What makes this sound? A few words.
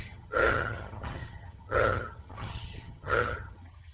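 breathing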